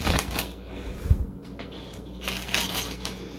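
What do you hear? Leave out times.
Metal drawer slides being handled and set down on a particleboard panel.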